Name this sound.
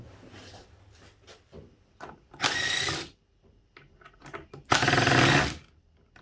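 drill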